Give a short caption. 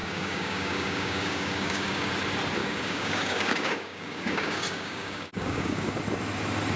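Diesel engine and hydraulics of a Hitachi Zaxis ZX470-3 high-reach demolition excavator running under working load, its pitch rising and falling as the boom and grapple move.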